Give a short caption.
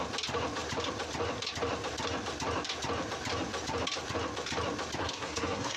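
Old Ruston Hornsby horizontal single-cylinder diesel engine running steadily, its big flywheel spinning, with an even, rapid, repeating beat.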